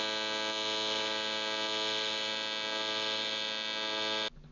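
AC TIG welding arc on aluminium, buzzing steadily with a strong, even hum, then cutting off suddenly near the end as the arc is broken.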